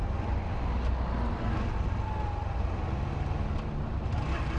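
Yamaha YBR125's single-cylinder four-stroke engine running steadily under way, with steady wind noise. Its note steps up a little about three seconds in.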